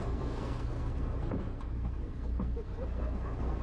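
Boat engine running with a steady low hum, under wind noise on the microphone and water washing against the hull.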